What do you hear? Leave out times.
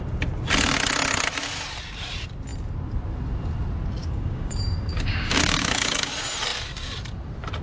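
Hand tools working the nuts and collars off a truck's rear axle hub to draw out the half shaft.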